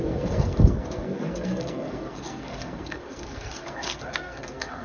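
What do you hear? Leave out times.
Eating at a table: scattered small clicks and taps of utensils and food.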